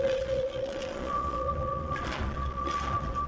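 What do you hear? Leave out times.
Flatbed works tram rolling slowly along curving track: a continuous low wheel rumble with a steady high squeal from the wheels on the curve.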